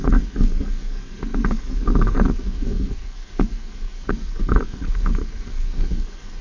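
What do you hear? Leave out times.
Low, steady rumble of a Ford F-150's 5.0 L V8 and tyres driving over sand, heard from inside the cab.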